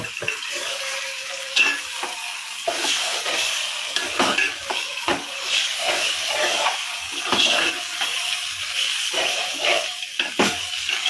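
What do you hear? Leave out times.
Chicken pieces sizzling in hot oil with fried onion and ginger-garlic paste in an aluminium pot, stirred and scraped with a metal spatula. A few sharp clanks of the spatula against the pot come through.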